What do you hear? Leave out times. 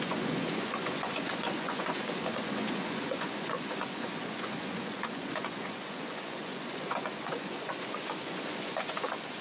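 Rain falling into a puddle of standing water over grass.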